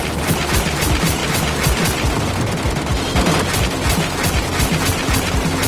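Automatic gunfire, a long rapid run of evenly spaced shots at several a second without a break.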